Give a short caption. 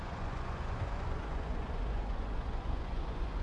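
A car driving along the road: a steady low rumble of road and tyre noise with wind buffeting the microphone.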